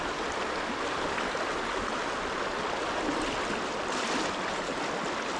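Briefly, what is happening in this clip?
Shallow stream running over rocks in a riffle: a steady rushing of water.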